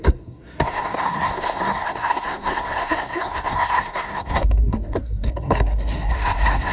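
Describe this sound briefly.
A stiff paintbrush scrubbing dry pastel chalk powder into the ribbed plastic roof of an HO scale model boxcar: a steady scratchy rubbing, broken by a few short pauses.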